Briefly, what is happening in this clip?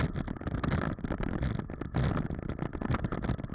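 Dirt bike engine heard from on the bike, running loud and repeatedly revving up and easing off as the rider works the throttle along the track.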